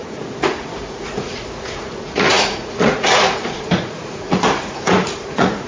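Footsteps on a tiled floor: sharp, even steps at about two a second, starting a little under two and a half seconds in.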